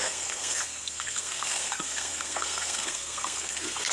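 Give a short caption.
Water streaming and dripping off a wet fishing net as it is hauled out of the river by hand, with light splashing.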